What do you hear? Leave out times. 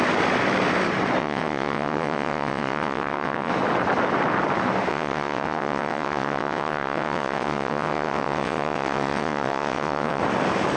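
Lockheed C-130H Hercules's four Allison T56 turboprop engines and propellers running loud and steady as the aircraft rolls along the runway, with a steady low drone under a dense roar.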